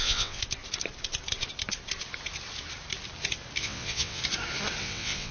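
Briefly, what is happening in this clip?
A person drinking from a can of root beer float close to the microphone: sips, slurps and swallows with many small wet mouth clicks.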